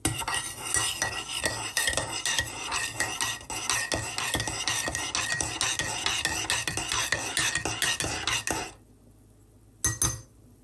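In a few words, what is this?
spoon stirring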